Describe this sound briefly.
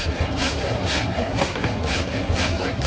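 Belt-driven vertical frame saw cutting through a timber beam.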